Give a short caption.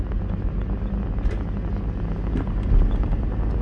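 A car's engine and road noise heard from inside the cabin while driving slowly, a steady low hum.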